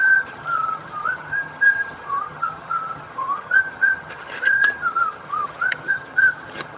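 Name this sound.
whistling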